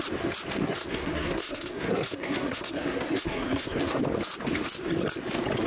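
Electric welding arc crackling in short, irregular bursts, as when tack-welding steel.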